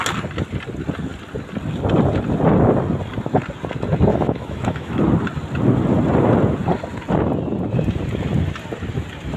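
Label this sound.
wind noise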